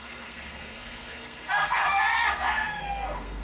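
A rooster crowing once, starting about halfway through: a single call of about a second and a half, with its pitch falling away at the end.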